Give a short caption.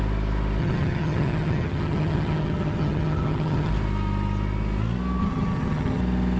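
Kubota tractor's diesel engine running steadily as the tractor drives back and forth.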